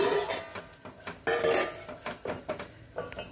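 Wooden stirring paddle knocking and scraping against a stainless-steel pot, with steel vessels clinking, in a few separate bursts; the loudest comes about one and a half seconds in, followed by smaller knocks.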